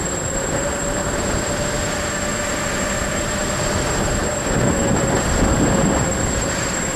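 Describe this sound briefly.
Brushless motors and propellers of a 250-size FPV quadcopter in flight, heard from its onboard camera: a steady whine that wavers slightly in pitch as the throttle changes, over a rush of air. A thin, steady high-pitched tone runs underneath.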